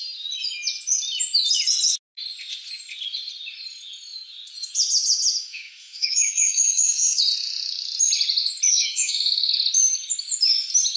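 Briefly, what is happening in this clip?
A dense chorus of high-pitched chirping and trilling animal calls, swelling and fading in waves.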